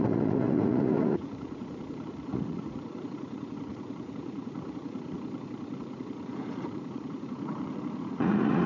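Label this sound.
engine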